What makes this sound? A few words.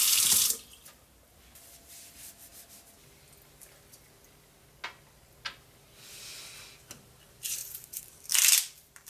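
kitchen faucet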